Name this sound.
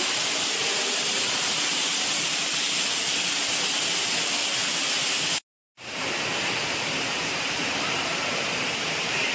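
waterfall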